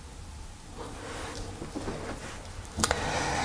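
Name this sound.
hands on cards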